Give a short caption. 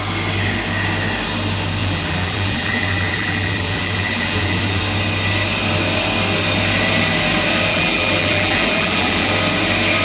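Pilous ARG 200 Plus metal-cutting bandsaw running with a steady hum.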